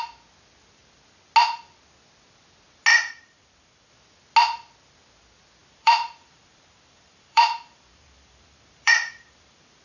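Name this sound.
metronome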